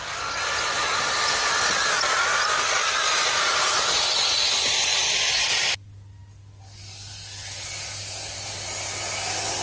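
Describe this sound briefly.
Radio-controlled model snow groomer driving through snow: a hiss from its drive, tracks and blade, with a faint wavering motor whine, growing louder as it approaches.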